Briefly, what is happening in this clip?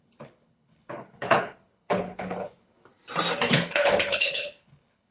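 Heavy steel tractor parts clanking and knocking as the Ford 8N's front axle and radius arms are worked loose from the cast-iron oil pan: a run of separate knocks.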